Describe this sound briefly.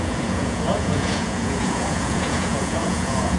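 Interior of an Alstom Citadis Spirit light-rail car on Ottawa's O-Train Confederation Line running between stations: a steady rumble of wheels on rail with an electric motor whine.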